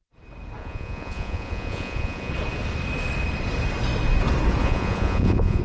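Rumble of a Onewheel rolling over rough asphalt with wind rushing over the microphone, and a faint steady high whine on top. It starts about half a second in, builds steadily and is loudest near the end.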